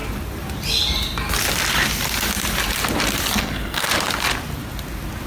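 A thin plastic courier mailer bag crinkling as a hand presses and handles it, in several rustling bursts, the loudest about four seconds in.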